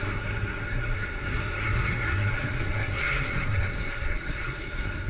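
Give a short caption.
Wind rushing over a head-mounted camera's microphone and skis hissing over packed snow during a downhill run.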